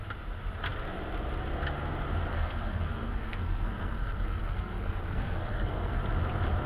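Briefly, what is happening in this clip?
Car engine and road noise heard from inside the cabin while driving, a steady low rumble.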